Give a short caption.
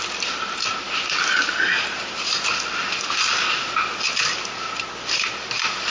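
Fillet knife cutting a bluefish fillet off the frame on a wooden cutting board: faint, irregular clicks and scrapes as the blade works along the backbone and ribs.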